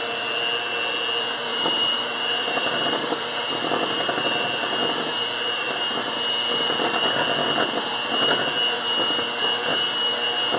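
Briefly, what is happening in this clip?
Electric hand mixer running steadily with its beaters in a stainless steel bowl, mixing flour into cake batter, with a few faint knocks now and then.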